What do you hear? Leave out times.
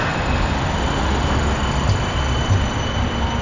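CAF Urbos 3/5 low-floor tram running on street track and drawing into a stop, a steady low rumble of wheels on rail.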